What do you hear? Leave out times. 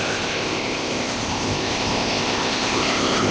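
Lake waves washing against the shore.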